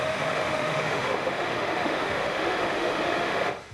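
Electric hand blender running in a glass jar of olive oil and pomegranate seeds, chopping the seeds up. It runs steadily and then cuts off suddenly near the end.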